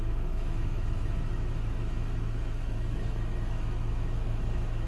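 Outdoor central air-conditioning condenser unit running with a steady low hum.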